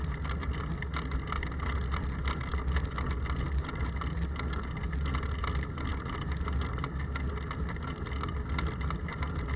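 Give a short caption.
Steady rumble of road vibration and wind picked up by a bicycle-mounted action camera inside its case, heavy in the low end.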